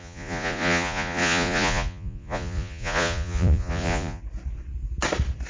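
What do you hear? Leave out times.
Plastic DVD and Blu-ray cases clacking against each other and the plastic shopping bag crinkling as the cases are lifted out and shuffled, in a quick, irregular run of clicks and rustles.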